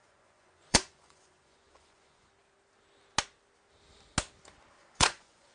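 Plastic retaining clips of an Acer Aspire laptop's bottom cover snapping loose as the panel is pried off: four sharp snaps, the first about half a second in and the other three closer together near the end.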